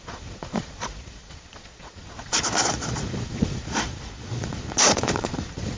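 Scratchy rustling and scraping close to the microphone, with a short, loud cluster of sharp clicks about four and a half seconds in.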